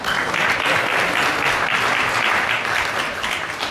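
Audience applauding, swelling quickly just after the start and dying away near the end.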